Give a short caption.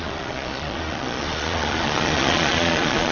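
Engine noise building steadily louder as it approaches.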